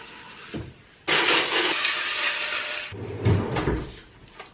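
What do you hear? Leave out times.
A drinking glass filled with ice and water.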